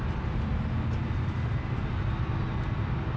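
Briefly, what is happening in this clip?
City street ambience dominated by a steady low rumble of road traffic.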